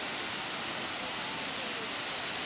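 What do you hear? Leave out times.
Kintampo waterfall rushing: a steady, unbroken hiss of falling water, with faint voices underneath.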